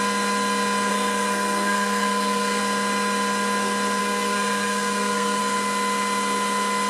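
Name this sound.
spray can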